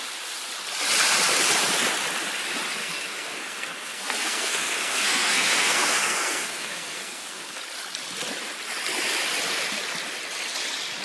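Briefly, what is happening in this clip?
Small waves breaking and washing up on a sandy shore.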